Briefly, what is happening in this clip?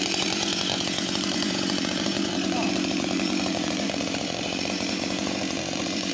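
Husqvarna 560 XP two-stroke chainsaw idling steadily, not cutting.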